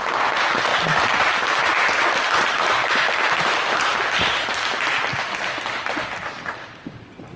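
Audience applauding, building up at the start and dying away over the last few seconds.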